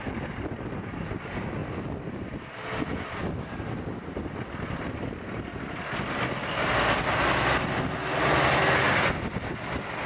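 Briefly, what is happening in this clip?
Heavy diesel trucks driving past one after another, their engines swelling and fading as each goes by.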